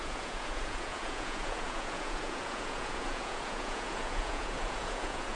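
Steady rushing of a monsoon-fed desert stream flowing over rocks, with wind rumbling unevenly on the microphone.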